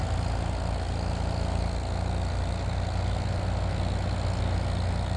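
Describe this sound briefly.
Engines of a pair of Allis-Chalmers WD tractors hitched in tandem, running under load as they pull a disk harrow, with dense harsh noise over the engine sound.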